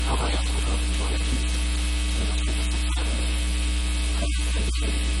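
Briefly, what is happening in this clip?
Steady electrical mains hum.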